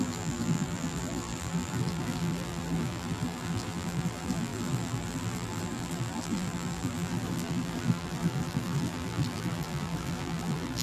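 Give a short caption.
Water drops falling steadily onto wet rock and leaves: a continuous patter with scattered sharper single drips.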